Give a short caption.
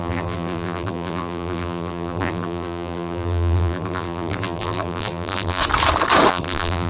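Trading-card pack wrapper crinkling and tearing in gloved hands as a pack is opened.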